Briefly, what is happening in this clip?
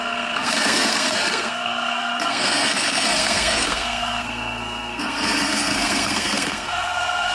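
Leather-working machines running.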